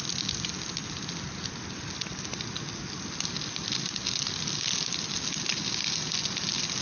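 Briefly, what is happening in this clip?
Sliced potatoes with bacon and onions sizzling and crackling in a frying pan on a camping stove.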